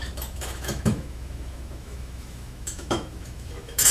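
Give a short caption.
Small hard objects clinking and tapping at irregular intervals as they are handled and set down.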